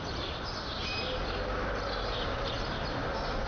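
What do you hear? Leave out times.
Outdoor street ambience: small birds chirping and calling on and off over a steady low hum.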